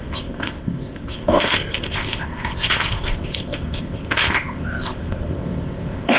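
Fishing tackle being handled while a rod and spinning reel are set up: a scatter of small clicks and taps, with a louder knock about six seconds in, over a steady low background rumble.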